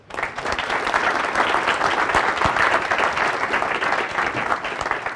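Audience applauding: many hands clapping together at a steady level, starting just after a brief hush.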